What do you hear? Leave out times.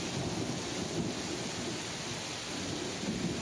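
Torrential rain hissing steadily.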